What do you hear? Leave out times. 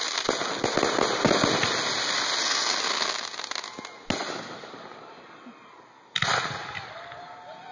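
Fireworks going off: a rapid, continuous crackle of many small sharp bangs over a steady hiss.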